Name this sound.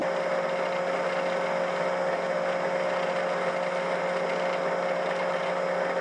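hammer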